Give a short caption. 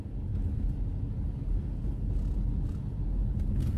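Steady low rumble of a car's engine and tyres heard from inside the cabin while driving on wet pavement, with a few brief hisses scattered through.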